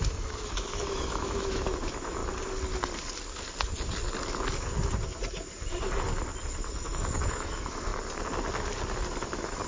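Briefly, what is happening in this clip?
Onewheel electric board riding along a dirt trail: the hub motor's whine wavers up and down with speed, over a heavy rumble of wind on the microphone and the tyre rolling on dirt, with scattered knocks from bumps in the trail.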